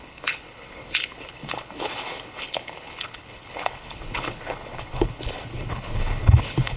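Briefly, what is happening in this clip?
A few sharp clicks.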